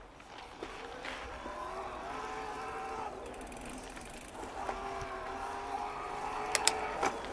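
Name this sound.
motor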